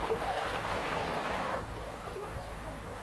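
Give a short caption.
Water running and trickling, with a steady low electrical hum underneath.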